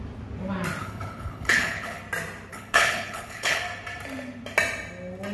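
Ceramic plates clinking and clattering as they are set down on a tiled floor and against each other: a run of sharp knocks with short ringing tails, about one every half second to second.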